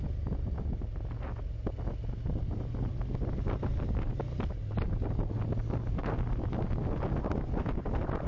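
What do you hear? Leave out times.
Ducati motorcycle engine running at road speed, with heavy wind buffeting on the microphone.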